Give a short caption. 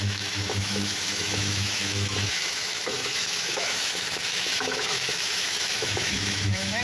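Mixed vegetables and tomatoes frying with a sizzle in a metal kadai as a spatula stirs and scrapes through them, giving scattered knocks and scrapes against the pan.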